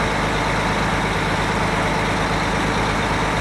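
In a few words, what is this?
fire truck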